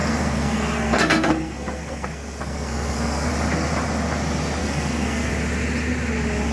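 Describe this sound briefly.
JCB crawler excavator's diesel engine running steadily while the machine works its boom and swings.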